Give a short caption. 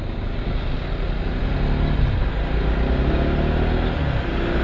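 Motor vehicle engine accelerating over a steady road rumble.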